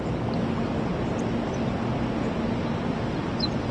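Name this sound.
bird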